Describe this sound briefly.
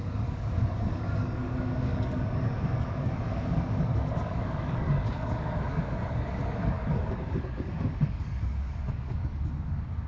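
Düsseldorf Stadtbahn light-rail tram running along the track: a steady rumble of wheels on rail with scattered clicks and knocks as the wheels cross rail joints.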